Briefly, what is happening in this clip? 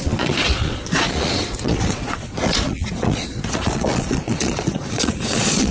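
Hand tools clinking and rattling as someone rummages through a Veto Pro Pac tool bag, with irregular short clicks throughout.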